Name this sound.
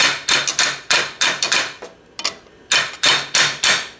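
hammer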